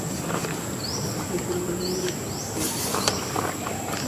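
Outdoor ambience of insects: a steady high-pitched whine, with a few short high chirps that each rise and then hold, and scattered faint clicks.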